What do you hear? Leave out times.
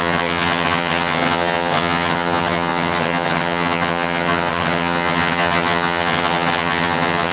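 Ocean surf breaking and washing onto a sandy beach, a steady rush of waves.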